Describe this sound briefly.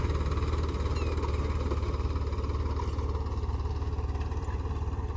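Sonalika tractor's diesel engine running steadily while pulling a seed drill.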